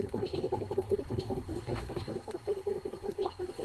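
Chlorine gas bubbling from a rubber tube into a beaker of phenolphthalein indicator solution: a faint, rapid, steady run of bubbles.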